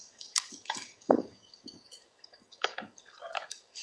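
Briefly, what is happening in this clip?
A dog chewing pork skin: irregular short clicks and crunches of its teeth working the tough rind.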